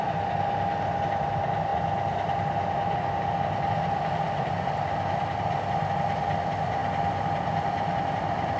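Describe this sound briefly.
John Deere C670i combine harvester running at work in the field.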